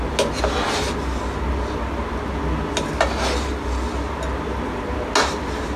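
A wooden spatula stirring rice in a nonstick pot: the rice rustles as it is turned, and the spatula knocks sharply against the pot about four times. The loudest knock comes near the end.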